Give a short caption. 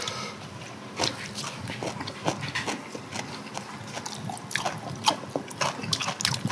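Close-miked eating: wet slurps and chewing of sauced buckwheat noodles, with many small clicks and smacks.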